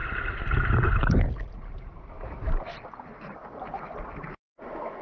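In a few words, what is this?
stream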